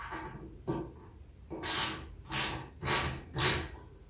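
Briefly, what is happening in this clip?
Hand ratchet wrench clicking in short strokes as it tightens bolts through a wooden 2x4 frame.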